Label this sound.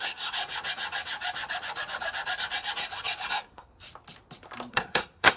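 file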